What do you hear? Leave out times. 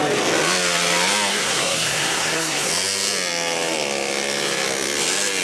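Motocross bike engine revving, its pitch rising and falling over and over as the throttle is worked.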